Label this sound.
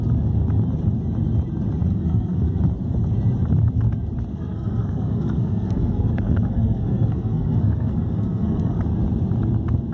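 car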